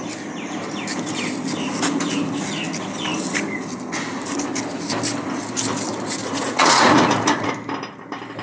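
Stainless steel sliding gate rolling along its ground track on a bottom wheel with a steady low rumble, then a loud clang about six and a half seconds in as it meets the wall post, ringing away over about a second.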